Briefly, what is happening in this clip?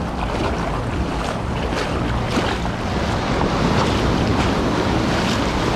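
Small waves washing in over a sandy beach in a steady rush, with wind buffeting the microphone in a low rumble.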